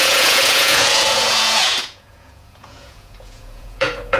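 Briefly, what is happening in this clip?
Cordless DeWalt impact driver with an impact socket undoing the rear sprocket nuts on a motorcycle wheel.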